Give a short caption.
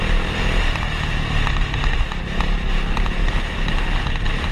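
Dirt bike engines running at speed.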